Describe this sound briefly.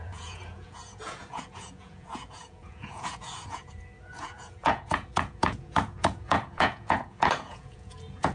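Kitchen knife cutting raw pork on a round wooden chopping board.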